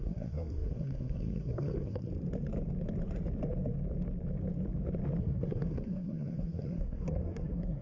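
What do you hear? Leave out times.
Mountain bike being ridden on a trail, heard through a GoPro: steady wind rush on the microphone and tyre rumble.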